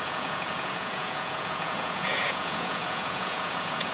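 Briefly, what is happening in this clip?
Freight train of empty flatcars rolling past, a steady noise of wheels on rail.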